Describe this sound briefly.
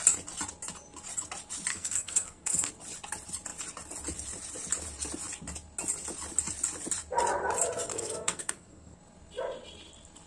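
Wire whisk stirring gram-flour batter in a steel bowl, with light clinks and scrapes against the metal and the wet slap of the batter.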